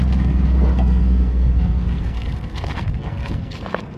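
Water splashing and sloshing as swim fins and a snorkel are rinsed by hand in a shallow freshwater stream, in a run of short splashes, with a low rumble through the first half.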